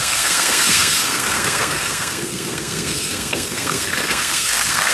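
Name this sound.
skis on snow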